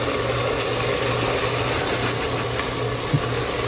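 A pan of food sizzling on a hot stove as a steady, even hiss, over a constant low hum.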